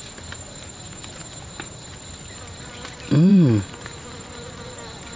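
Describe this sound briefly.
Insects making a steady, high-pitched drone without a break.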